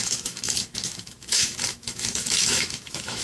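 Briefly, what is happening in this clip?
Silver foil wrapper of a trading card pack crinkling and tearing as it is peeled open by hand, in irregular bursts.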